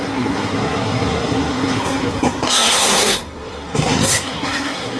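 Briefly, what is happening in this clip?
A steady hum of several fixed pitches.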